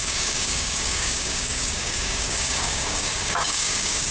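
Sauce sizzling steadily in a hot wok as soy sauce is poured in and stirred with a wooden spatula.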